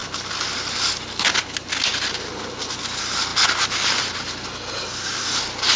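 Paper towel rubbing and rustling on a model rocket's cardboard body tube while excess wood glue is wiped off, in soft scattered swishes with a sharp tick about one and a half seconds in.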